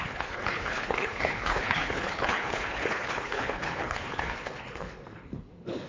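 An audience applauding, the clapping dying away about five seconds in.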